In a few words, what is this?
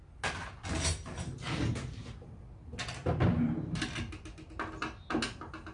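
drawer hardware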